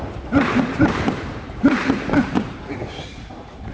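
Boxing gloves striking a trainer's padded training sticks a few times during a sparring drill, with short shouted calls in between.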